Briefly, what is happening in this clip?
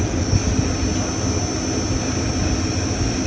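Direct warping machine running at about 850 metres a minute, winding a sheet of yarn onto its beam: a steady machine drone with a low hum and a constant high whine.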